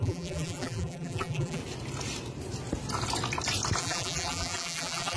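Hands squeezing grated coconut in a plastic basin of water to press out coconut milk: liquid sloshing and dribbling, faint at first and growing louder about halfway through, with two knocks about two and a half and three and a half seconds in.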